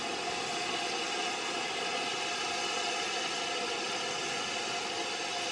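Steady, unbroken hiss of steam from a BR Standard Class 5 4-6-0 steam locomotive moving slowly, with no separate exhaust beats.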